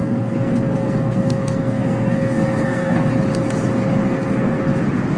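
Cabin running noise of an N700 series Shinkansen Green car in motion: a steady low rumble, with a faint steady tone that stops near the end.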